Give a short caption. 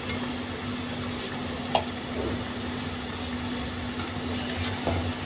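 Onion pakoras deep-frying in a kadhai of hot oil, a steady sizzle over a faint steady hum.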